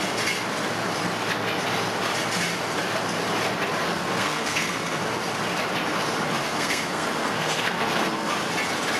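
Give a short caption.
SY-HD38 automatic square-bottom bag making machine running in production: a loud, steady mechanical clatter with a faint regular ticking beat.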